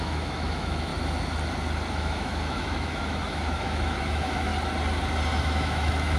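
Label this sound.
diesel train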